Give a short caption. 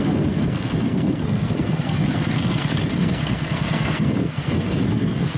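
Engine of a two-wheel walking tractor (motoculteur) running steadily with a fast, even beat.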